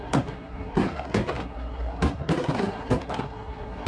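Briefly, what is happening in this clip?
Fireworks display: aerial shells bursting one after another in a dense run of sharp bangs and crackles.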